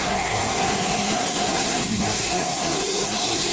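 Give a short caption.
Eight-cylinder off-road racing truck engine revving hard, its pitch rising and falling again and again, as the truck drives through deep mud and muddy water.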